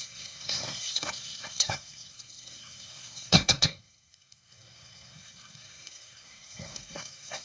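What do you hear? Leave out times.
Dry red lentils and rice tipped into a metal pot of hot melted butter.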